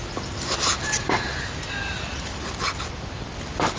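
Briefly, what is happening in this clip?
Large kitchen knife chopping raw pork on a round wooden chopping board: about five separate sharp knocks at an uneven pace.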